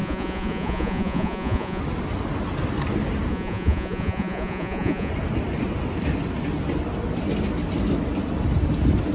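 Steady low rumble of passing vehicles: city street traffic noise, growing a little louder near the end.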